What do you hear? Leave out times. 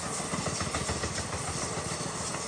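Indian Railways passenger coaches of an electric-hauled express rolling past at speed: a steady, loud rumble of steel wheels on rail with a fast, continuous clatter from the wheels.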